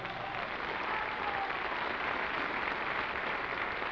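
Audience applauding steadily in a theatre as the band's number ends.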